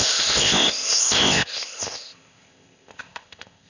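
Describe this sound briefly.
Hand-held rotary tool drilling into a euro-profile lock cylinder through its keyway, a loud high whine whose pitch dips and recovers as the bit bites.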